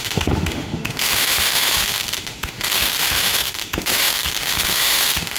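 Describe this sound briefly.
A consumer firework firing a run of shots into the sky, about five in a row.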